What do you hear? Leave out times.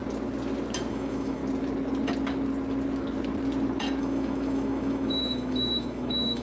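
Battered Oreos sizzling in hot oil in a small saucepan on an induction cooktop, over a steady hum from the burner, with a few sharp clinks of a fork against the pan.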